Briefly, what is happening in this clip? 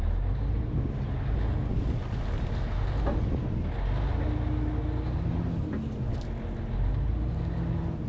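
Heavy diesel engine of a Cat 988 wheel loader revving up and down repeatedly under load while lifting a Cat D9H dozer, with occasional sharp metal clanks.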